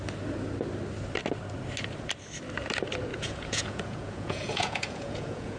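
Light, sharp clicks and taps on a clear plastic tub, about eight scattered over the first five seconds, as a slow loris reaches in among house crickets.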